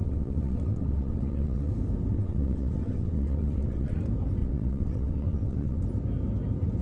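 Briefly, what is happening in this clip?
Cabin noise of an Airbus A320neo climbing out just after takeoff: a loud, steady rumble of its CFM LEAP-1A engines at climb power and the rush of air past the fuselage, heard from a window seat over the wing.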